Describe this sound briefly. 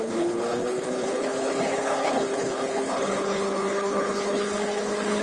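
1986 Kawasaki GPZ1000R's liquid-cooled inline-four running on the stand, held at raised revs to warm it toward operating temperature. After a short blip.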